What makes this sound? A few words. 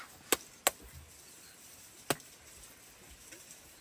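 knocking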